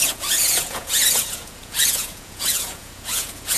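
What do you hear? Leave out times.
Electric drive motor and gearbox of an Axial SCX10 RC crawler truck whining in about eight short throttle bursts, the pitch sweeping with each blip. The truck is bound up on the rocks, so the drivetrain strains and stalls instead of moving.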